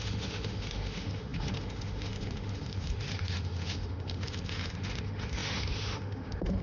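Plastic mailer bag crinkling and rustling as it is handled and opened, with a single thump near the end.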